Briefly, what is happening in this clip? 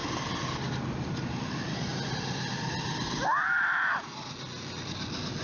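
Radio Shack Dagger RC toy truck's small electric motor and gears running as it drives on asphalt, a steady rumbling whir.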